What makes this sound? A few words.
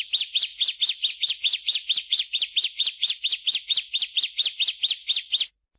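prinia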